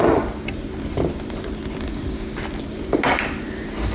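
Small clicks and taps from handling the metal lens barrel and rings of a 1950s Kodak Pony 135 Model B camera: one sharp click just after the start, a softer one about a second in, and a quick cluster of clicks a little past three seconds.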